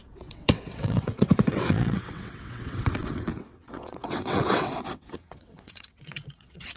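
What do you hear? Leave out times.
A cardboard shipping box and plastic bubble-wrap packaging being handled and opened: tearing, scraping and crinkling in several short bouts, with a few sharp clicks.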